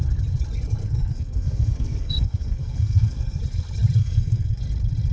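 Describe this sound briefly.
Low, steady rumble of a car's engine and tyres on the road, heard from inside the cabin.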